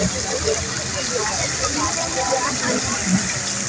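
Water falling in thin streams from a rain-curtain fountain, a steady hiss, with people talking in the background.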